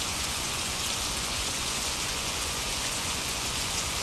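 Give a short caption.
Steady recorded rainfall.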